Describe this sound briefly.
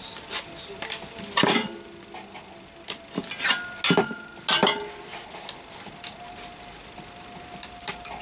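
Hands handling and pressing pieces of foil and card onto a papier-mâché dress form: scattered crinkles, taps and sharp clicks.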